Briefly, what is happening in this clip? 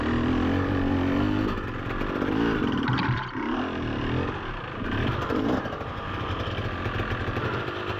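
A Beta enduro dirt bike's engine revving up and down continuously as it is ridden over rough, rocky ground, with several hard bursts of throttle, and the bike clattering and knocking over the rocks.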